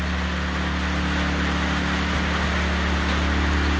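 A steady, low mechanical drone with a constant hum, unchanging throughout.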